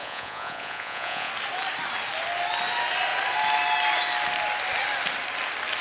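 A church congregation applauding. The clapping swells over the first few seconds and eases off near the end, with faint voices calling out over it.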